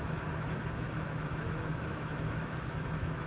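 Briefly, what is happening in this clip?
Steady cabin noise inside an Air India Airbus A321 on the ground before takeoff: an even, low hum of the engines and air-conditioning that holds the same level throughout.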